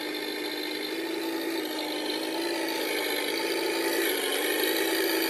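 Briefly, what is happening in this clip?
Simulated V8 engine sound from the RC truck's sound unit, running steadily at low throttle.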